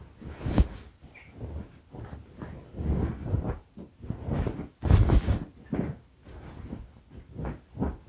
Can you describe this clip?
Sound effects > Objects / House appliances
The flapping around of comforter blankets and sheets. Could be used if someone is restlessly trying to sleep at night.
bed, cozy, blanket, rumaging, night, restlessly, muffled, bedtime, sleeping